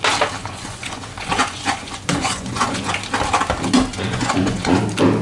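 Metal ladle stirring thick boiled masoor dal in an aluminium kadai, mixing in turmeric: irregular scrapes and soft knocks of the ladle against the pan, with one sharper clink about three and a half seconds in.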